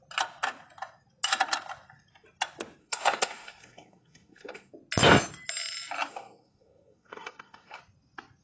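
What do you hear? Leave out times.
Irregular metal clinks and clicks of hand tools and chain-drive parts being handled.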